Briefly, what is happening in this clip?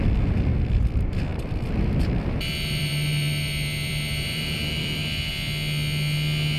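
Air rushing past the onboard camera of an RC glider in flight.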